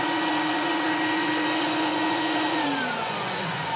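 Vacuum cleaner running as it sucks up loosened rust dust and debris from a car's wheel well, with a steady whine over the rush of air. About three-quarters of the way in the whine starts to fall in pitch as the motor slows down.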